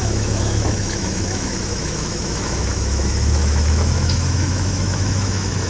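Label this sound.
engine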